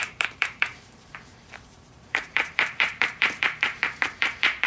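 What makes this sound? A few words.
hammerstone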